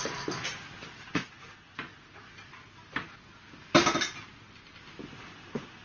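Scattered metal clinks and knocks as a homemade compressor trolley, with a steel tank, fittings and gauges on a metal frame, is wheeled and set down upright on a concrete floor. The loudest knock comes about four seconds in, as it is stood upright, with a short ring after it.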